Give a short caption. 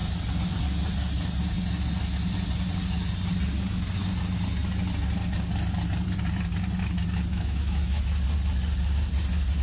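Small-block Chevy 350 V8 idling steadily on a cold start.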